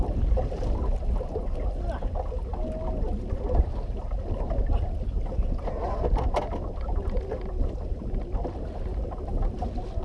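Wind rumbling on the microphone with water lapping and splashing around a small fishing boat, and a sharp knock about six and a half seconds in.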